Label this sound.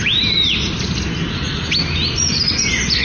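bird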